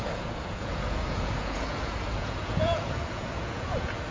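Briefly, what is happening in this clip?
Outdoor street ambience: a steady low rumble of traffic and wind on the microphone, with faint distant voices coming and going.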